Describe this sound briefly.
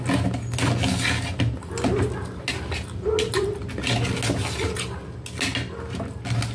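Close-up eating sounds: chewing and other mouth noises, many sharp clicks of a fork and knife tapping and scraping on a metal tray, and short pitched mouth sounds.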